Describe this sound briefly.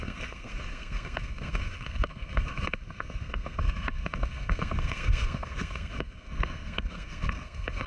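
Continuous jostling and clatter picked up by a camera worn on a husky shepherd mix as it moves over desert gravel: quick, irregular crunches and clicks of paws and harness, over a low rumble of wind and handling on the microphone.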